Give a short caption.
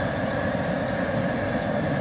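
A steady, unbroken roar with a constant hum running through it, like a machine or burner running without change.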